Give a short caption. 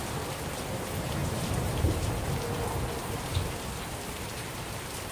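Heavy rain falling steadily.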